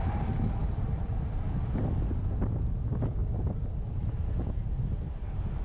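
Wind buffeting the microphone in a steady low rumble. Between about two and five seconds in, a run of short, light clicks and rattles cuts through it.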